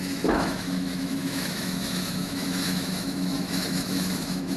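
Steady supermarket background hum with a hiss, and a single knock about half a second in.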